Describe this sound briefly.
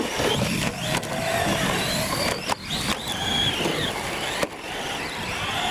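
Several small radio-controlled UTV trucks racing on loose gravel: overlapping high motor whines rising and falling in pitch with the throttle over the steady hiss and crunch of tyres on gravel.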